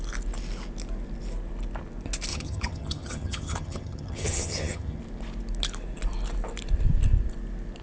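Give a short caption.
Close-miked eating sounds: biting into and chewing sauce-coated fried chicken wings, with many crisp crunches and wet mouth clicks.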